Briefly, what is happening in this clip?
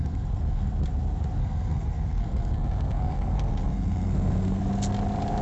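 Ford Escort Mk3 1.6 four-cylinder engine on twin Weber DCNF 40 carburettors, heard from inside the car while accelerating hard.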